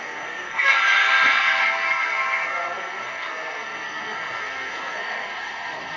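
Horn from the sound system of an HO-scale SD70MAC model locomotive, a held chord of several tones. It swells louder about half a second in, then eases back and holds steady.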